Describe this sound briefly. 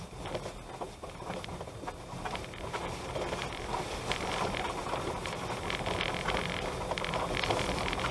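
A vehicle driving slowly over a rough dirt road.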